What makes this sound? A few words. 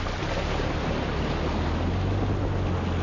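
wind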